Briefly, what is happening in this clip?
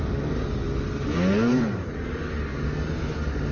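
Two-stroke 800 cc engine of a 2016 Polaris RMK 800 snowmobile running under load in deep snow, revved up and down in a series of throttle blips.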